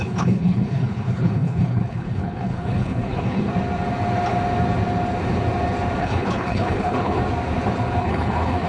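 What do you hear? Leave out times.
Czech Railways class 854 diesel railcar running through a tunnel, heard from its cab: steady engine and rail noise with a whine that slowly rises in pitch.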